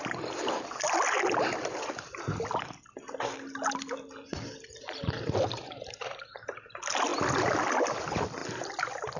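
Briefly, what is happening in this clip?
Fine fishing net being hauled hand over hand out of the water into a boat, water trickling and splashing off the wet mesh in irregular bursts.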